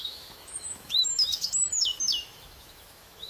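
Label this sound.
songbird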